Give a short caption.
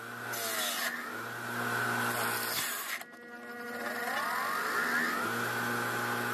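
Bench grinder with a wire wheel running steadily, with small metal engine parts pressed against the spinning wheel to scour them clean.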